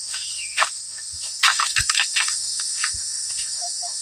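Insects calling in a steady, high-pitched drone. A cluster of light clicks and rustles comes about one and a half to two and a half seconds in.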